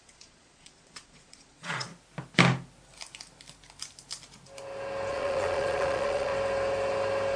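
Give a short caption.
Small clicks and taps of plastic model parts being handled and fitted, with a couple of louder knocks.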